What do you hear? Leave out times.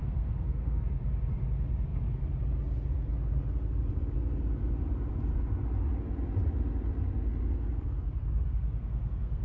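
Steady low rumble inside the cabin of a 1992 Nissan Gloria Brougham at highway speed, engine and tyre noise together.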